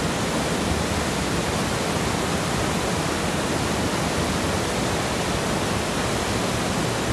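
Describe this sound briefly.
Whitewater rapids of a river rushing and churning over rocks: a steady, dense rush of water with no break.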